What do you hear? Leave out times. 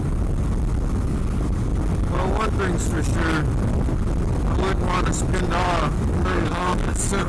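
Heavy wind buffeting on the microphone over the 2016 KLR650's single-cylinder engine running at freeway speed, a continuous loud roar.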